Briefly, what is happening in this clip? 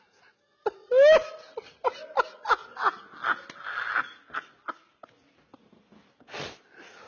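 A man laughing uncontrollably.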